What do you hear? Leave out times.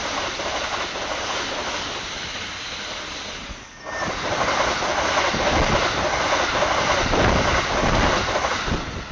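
Red Keikyu electric commuter trains passing a level crossing at speed, wheels clattering over the rail joints, in several separate passes with abrupt breaks between them.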